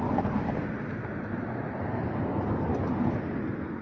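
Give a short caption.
A car passing by on a road.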